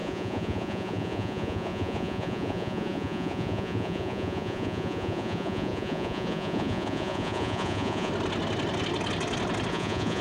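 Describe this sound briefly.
British Rail Class 50 diesel locomotive's English Electric V16 engine running steadily at the platform.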